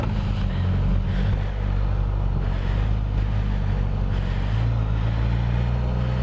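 Suzuki GSX-S motorcycle's inline-four engine running as the bike rides off, its note shifting a few times with throttle and gear changes.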